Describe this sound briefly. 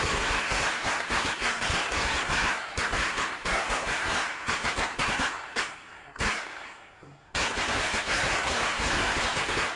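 A long string of firecrackers going off in rapid, continuous bangs.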